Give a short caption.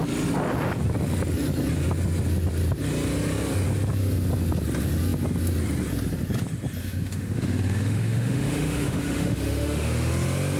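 Yamaha Ténéré 700's parallel-twin engine running under way off-road.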